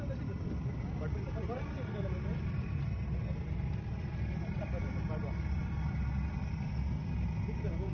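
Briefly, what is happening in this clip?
Busy street ambience: a steady low rumble of traffic with people talking in the background.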